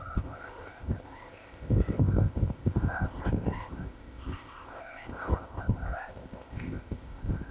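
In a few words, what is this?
geese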